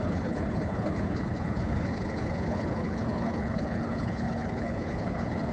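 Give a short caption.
English Electric diesel locomotive's engine running steadily at low power as the locomotive draws its coaches slowly into the platform.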